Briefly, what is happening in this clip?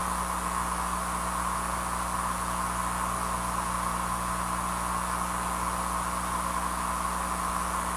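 Steady hiss and low electrical hum, the background noise of an old tape recording.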